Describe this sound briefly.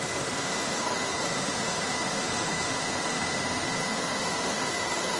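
Steady helicopter noise heard from aboard the aircraft: an even rushing hiss with several steady high whines, its tone shifting slightly a few times.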